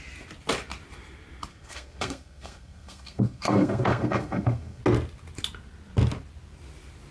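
Oracle card deck being shuffled by hand, with a few sharp knocks of the cards against the tabletop; the two loudest knocks come in the second half, after a brief patch of quick shuffling sounds.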